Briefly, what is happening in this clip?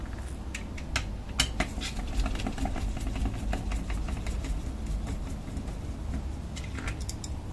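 Hand screwdriver turning out small screws from a laser-printer fuser unit's plastic frame: scattered faint clicks and ticks.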